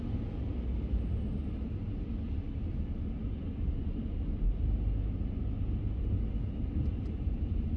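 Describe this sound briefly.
Steady low rumble of a car driving: engine and road noise from the moving car.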